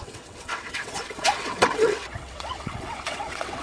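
Water splashing in a shallow stream as someone wades in, with a few sharp splashes about one and a half seconds in. A dog whines in short high calls, more often near the end.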